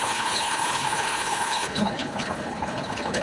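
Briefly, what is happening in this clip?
Live-steam miniature locomotive hissing steadily, with a steady tone in the hiss.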